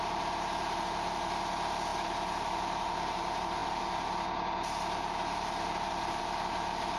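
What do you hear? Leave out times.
Loud, steady machine drone from spray-painting equipment running without a break, with a strong mid-pitched hum over a constant hiss.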